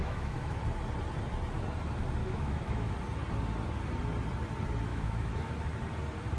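Steady cockpit noise of an airliner at cruise altitude: a constant rush of airflow and engine noise, strongest in the low range, with a faint steady tone running through it.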